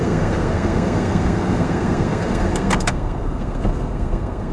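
Chevrolet Suburban driving, its engine and road noise heard from inside the cab, steady throughout, with a few sharp clicks about three seconds in.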